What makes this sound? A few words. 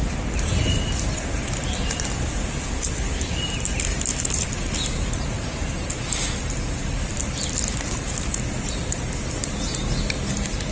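outdoor ambience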